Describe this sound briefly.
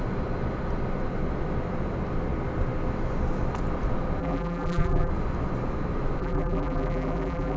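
Distant low rumble of a SpaceX Falcon Heavy rocket in flight, a steady noisy rumble heard from tens of kilometres away.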